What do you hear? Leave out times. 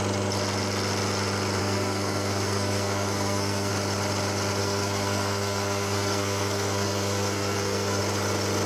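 Vertical milling machine running steadily.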